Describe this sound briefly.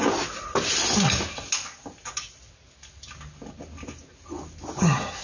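Hand tools on a long extension clinking and knocking against the underside of the car as bolts are worked, in scattered separate strokes, with a few short voiced grunts of effort.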